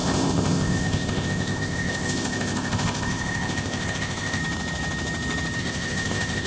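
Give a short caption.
Helicopter in flight, heard from inside the cabin: the engine and rotor make a steady, loud drone with a low hum that holds unchanged.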